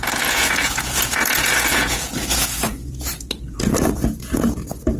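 Thin plastic wrapping crinkling and tearing as it is pulled off a bundle of small plastic toy accessories, followed from about three seconds in by a scatter of light clicks and knocks as the hard plastic parts are handled and set down on a table.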